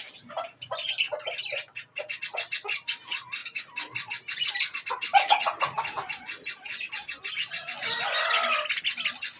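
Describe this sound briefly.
A flock of budgerigars chirping and chattering while feeding, in many short high calls.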